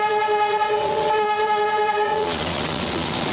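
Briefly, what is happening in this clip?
Darjeeling Himalayan Railway toy train's diesel locomotive running steadily.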